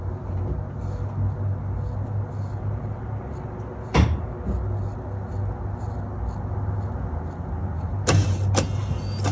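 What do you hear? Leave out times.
Electric fuel pumps of a 1989 Mercedes 560SEC running with the fuel pump relay jumped: a steady low hum with faint regular ticking and a few sharper clicks. The car has no fuel delivery, and the owner suspects the pumps, which he has described as clicking and knocking rather than running smooth.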